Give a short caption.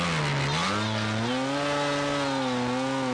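Brushless electric motor and propeller of an RC foam plane, heard through the onboard camera's microphone: after a short rushing noise the motor comes in.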